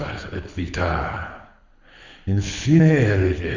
Speech > Solo speech
Creepy Latin Speech 5 (multi-layer)
A couple different voices saying random latin words, praying, summoning, spell, chanting. Ends with "amen". Made for a story.
creepy, drama, eerie, ghost, Gothic, haunted, latin, prayer, praying, preist, scary, sinister, spookie, spooky, summoning, thrill